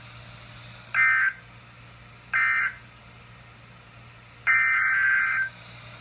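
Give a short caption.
NOAA Weather Radio alert sequence through weather radio speakers.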